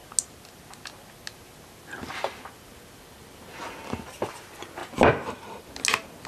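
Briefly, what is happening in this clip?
Black plastic knobs being handled and set down one by one on a paper-covered worktable: a run of separate sharp clicks and knocks, with short stretches of soft rustling and scraping between them.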